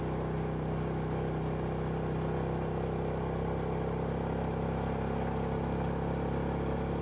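Vehicle engine running steadily while driving along a gravel road, with a constant drone and road noise.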